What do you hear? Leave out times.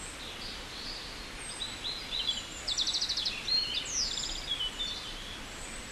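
Birds calling: many short, high chirps, rapid trills and brief whistles scattered throughout, over a faint steady background hiss.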